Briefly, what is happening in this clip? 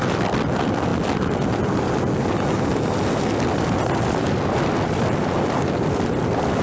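Heavy wind rush on a motorcycle-mounted camera over the AJP PR7's single-cylinder engine running at road speed.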